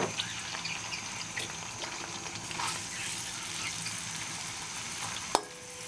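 Chopped onions sizzling in hot oil in a metal karahi while a perforated metal spoon stirs and scrapes them. About five seconds in, the spoon knocks sharply against the pan, which rings briefly.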